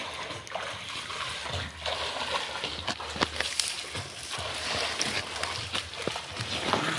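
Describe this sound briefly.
Open-water swimming.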